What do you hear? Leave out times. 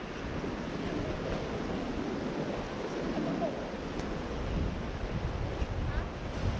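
Strong, fast river current rushing over rocks and around an inflatable raft: a steady, even roar of water. Wind buffets the microphone.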